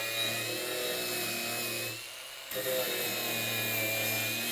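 POPOMAN 20V brushless cordless angle grinder with a grinding wheel grinding a piece of metal: a steady high motor whine over gritty grinding noise. It goes briefly quieter a little past halfway, then picks up again.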